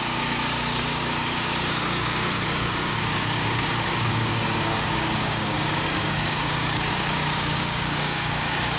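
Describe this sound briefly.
Portable generators running steadily, a continuous engine hum that holds its pitch throughout.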